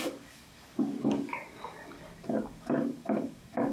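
Grooming tools and hands knocking and rubbing on a rubber-matted grooming table: about seven short taps and scrapes, loosely spaced.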